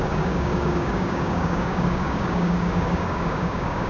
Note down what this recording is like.
Soundscape next to Bratislava´s Lafranconi bridge